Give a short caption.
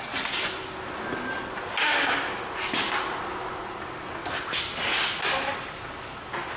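Irregular metal clunks, knocks and creaks as a compact tractor is split, its engine on a rolling floor jack being pulled away from the transmission bell housing.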